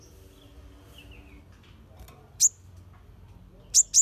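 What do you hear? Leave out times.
Male olive-backed sunbird (sogon) calling: a single sharp, high, falling chirp.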